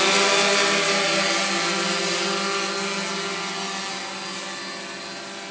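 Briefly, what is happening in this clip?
DJI F550 hexacopter's six electric motors and propellers running: a steady buzzing whine made of several tones.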